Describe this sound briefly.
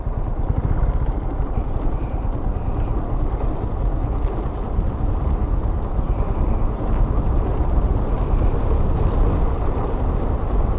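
Steady rumble of wind over the microphone and road noise from a motorcycle riding along.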